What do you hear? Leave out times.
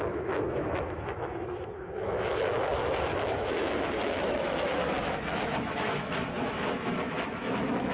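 Single-engine F-16 fighter jet in a display flight. The engine noise swells early, stays loud.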